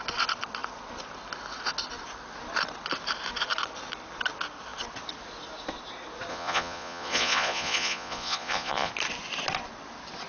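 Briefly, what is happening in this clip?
Irregular clicks, taps and small metallic knocks of a vintage HMV No. 5A gramophone sound box being handled and fitted to a gramophone tone arm.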